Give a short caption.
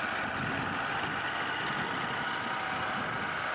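Single-cylinder diesel engines of two-wheel walking tractors (Kubota ZT155) running steadily as they pull trailers loaded with rice sacks; the engine pitch rises and falls a little now and then.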